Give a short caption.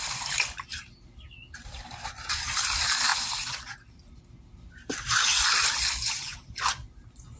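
Steel hand trowel being drawn over wet, freshly poured concrete to smooth and finish the slab.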